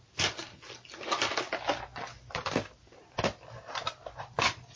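Clear plastic compartment storage box being handled: rustling, and a few sharp plastic clicks and knocks, the loudest about four and a half seconds in.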